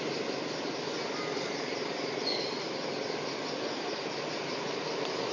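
Insects chirring steadily in a rapid pulsing rhythm, with one short high chirp about halfway through.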